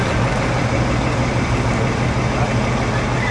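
A vehicle engine idling with a steady low hum.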